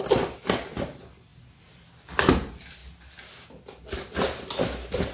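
A red cordless drill being handled and pushed into a tool-belt pouch: irregular clunks, rattles and fabric rustles, the loudest knock about two seconds in.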